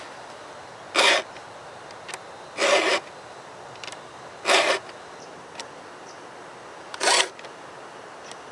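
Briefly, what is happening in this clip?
Hand file in a filing guide being pushed across the cutters of a Husqvarna chainsaw chain.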